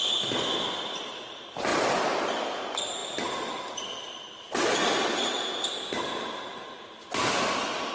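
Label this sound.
badminton racket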